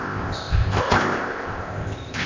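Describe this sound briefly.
Squash rally.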